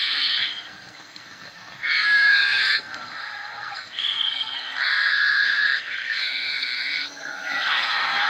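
Recorded farm-animal calls (goats, sheep and cattle) played by the sound units of model railway livestock wagons. They come as about six loud calls of half a second to two seconds each, some overlapping, with a thin, tinny, wavering sound.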